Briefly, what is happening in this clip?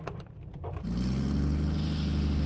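Chevrolet G-506 truck's engine revving up and down as the truck's tires climb onto and roll over a stack of broken wooden pallets, the wood cracking and splintering under its weight.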